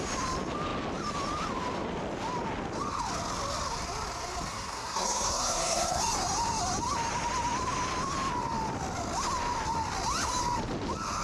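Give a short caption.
Electric dirt bike's motor whining, its pitch constantly rising and falling with the throttle, over a steady rush of noise.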